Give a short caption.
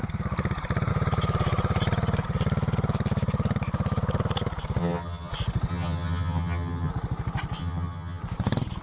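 Single-cylinder two-stroke trials motorcycle engine running at a steady idle, with a few brief rises in its note.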